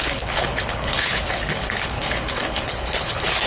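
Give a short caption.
Trading-card pack wrappers crinkling and cards being handled: a faint, uneven scatter of rustles and small crackles.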